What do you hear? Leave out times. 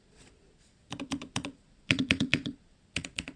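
Typing on a Mode Sonnet 75% custom mechanical keyboard with Gateron Oil King switches, in a foam-filled aluminium and brass case on a silicone base. The keystrokes are fairly quiet and come in quick runs with short pauses between them.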